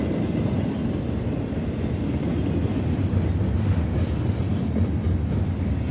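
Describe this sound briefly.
Double-stack intermodal container well cars of a freight train rolling past at close range.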